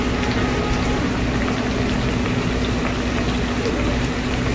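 Eggplant slices frying in shallow oil in a pan: a steady sizzle with faint scattered pops, over a steady low hum.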